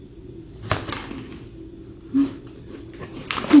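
One sharp crunch about a second in as a chip-coated barbecue almond snack is bitten into, followed by faint chewing. A voice comes in near the end.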